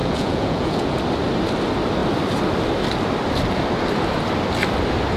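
Steady rushing noise of breaking surf, with a few faint ticks scattered through it.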